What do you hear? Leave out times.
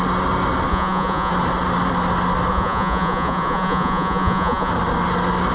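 Snowmobile engine running at a steady speed while riding: an even, held drone over a constant rumble.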